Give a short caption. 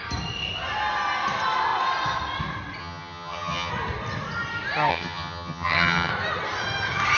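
Volleyball rally in an echoing gym: the ball is struck with a few sharp smacks.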